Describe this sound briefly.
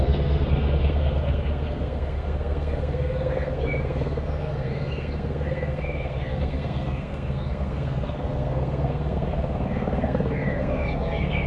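Outdoor ambience: many short bird chirps and calls over a steady low rumble.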